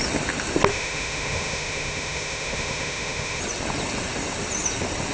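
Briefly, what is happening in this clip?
Outdoor ambience of a steady high insect hum with a few short faint chirps, while a person walks on a paved road.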